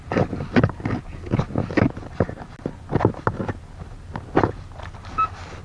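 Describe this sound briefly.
A small hand tool scraping and jabbing into stony, gritty soil between rocks.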